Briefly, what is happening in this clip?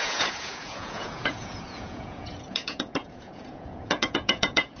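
Arc welding on a steel tube frame.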